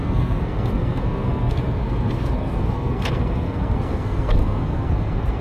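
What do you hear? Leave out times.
City street traffic with a heavy vehicle's engine running as a steady low rumble.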